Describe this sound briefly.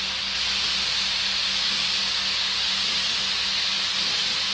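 Compressed-air paint spray gun hissing steadily as a car is sprayed.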